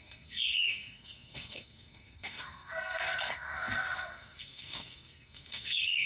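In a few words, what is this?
rooster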